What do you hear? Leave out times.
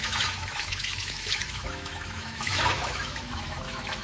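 Kitchen tap running into a glass bowl of button mushrooms as they are rinsed by hand.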